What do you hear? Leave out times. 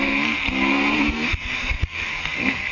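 Honda enduro motorcycle engine heard from the rider's helmet camera, revving up and dropping back again and again as the bike is ridden hard over a rough dirt trail. Wind and bumps on the microphone add constant low rumbling and knocks.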